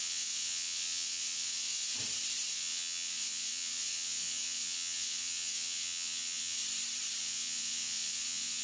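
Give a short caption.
Stovetop pressure cooker venting steam through its lifted weight valve: a loud, steady hiss as the pressure is let off by hand after cooking.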